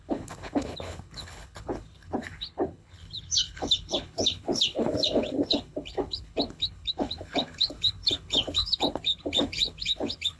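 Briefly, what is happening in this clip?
Newly hatched chicks peeping: dense runs of short, high, falling cheeps, mixed with many short lower clucking notes.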